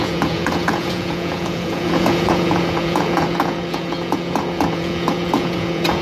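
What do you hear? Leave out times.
A steel ladle clinking and scraping against an iron karahi as chickpea curry is stirred, in many quick, irregular knocks. A steady low hum runs underneath.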